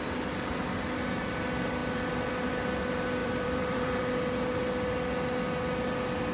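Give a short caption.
Automatic hydraulic baler running: a steady machine hum from its motor and hydraulic pump, with a low held tone and a stronger one above it, and no strokes or knocks.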